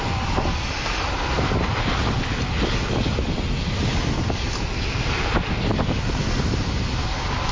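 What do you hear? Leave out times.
Wind buffeting the microphone while a Santa Cruz Bronson C mountain bike rolls fast down a dirt trail, a steady low rumble with scattered small clicks and rattles from the bike and tyres.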